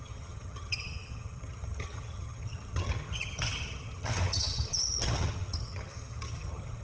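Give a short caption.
Badminton rally on a wooden sports-hall floor: sharp racket strikes on the shuttlecock, shoes squeaking and feet thudding on the court.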